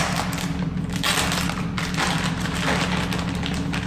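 Clear plastic packaging crinkling in several short bursts as a part is unwrapped by hand.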